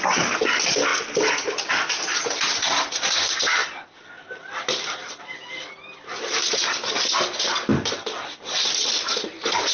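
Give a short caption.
Young Staffordshire Bull Terrier playing excitedly right at the microphone: rough, noisy bursts of dog sounds with sharp knocks and rustles.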